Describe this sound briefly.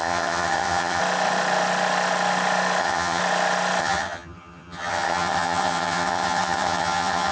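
Usha Stitch Magic electric sewing machine stitching a dense decorative embroidery stitch (stitch width 5, stitch length near zero), a steady mechanical whir.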